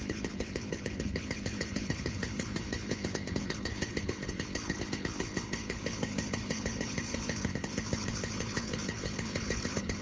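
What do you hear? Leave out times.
Husqvarna 3120 two-stroke chainsaw mounted on a Granberg Alaskan mill, running steadily.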